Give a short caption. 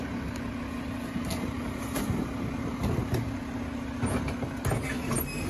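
Mack LR rear-loader garbage truck working with its Heil Formula 4060 packer.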